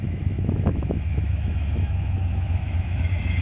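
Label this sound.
pickup truck engine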